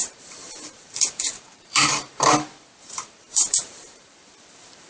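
A flat scraper prying a 3D-printed plastic part off the printer's bed: scraping and clicking, with two loud cracks about two seconds in as the print breaks free, and a couple of sharp clicks after.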